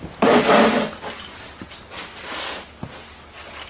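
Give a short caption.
Metal hand tools and brake parts clanking and clattering as they are handled.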